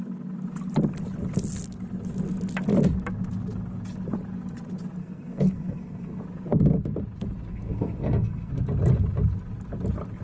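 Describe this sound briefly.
Squid on a multi-jig rig being reeled up out of the sea and handled aboard a kayak.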